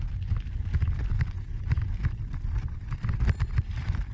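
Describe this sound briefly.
Heavy wind rumble on the microphone from moving along a gravel trail, with a steady scatter of small clicks, crunches and rattles throughout.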